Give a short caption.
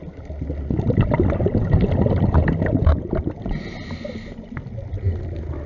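Dive boat's engine running steadily with a low hum and a few fixed whining tones.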